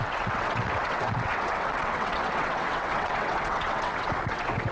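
An audience applauding steadily, a dense patter of many hands clapping at the end of a talk.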